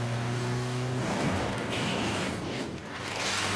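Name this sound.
car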